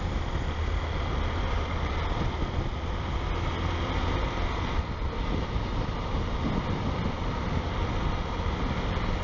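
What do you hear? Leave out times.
Motorcycle being ridden through city traffic, heard from the rider's seat: the bike's engine running with a steady rush of road and wind noise and passing traffic.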